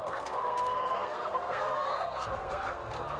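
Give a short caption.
A large flock of laying hens clucking and calling together, many voices overlapping in a steady chorus.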